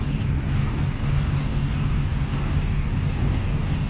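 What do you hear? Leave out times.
Shoreline ambience: a low, steady drone of a distant engine under an even wash of noise, with faint short bird chirps a few times.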